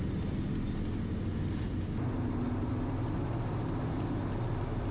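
Engine of a snow vehicle running steadily under way, heard from inside its cab as a loud, even drone.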